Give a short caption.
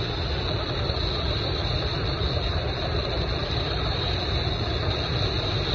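Shortwave radio static from a receiver on a weak broadcast: a steady hiss and rumble with a steady high hiss on top, and no programme audible through it.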